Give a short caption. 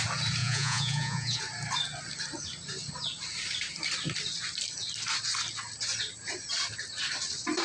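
Small birds chirping over and over in short, sharp high notes.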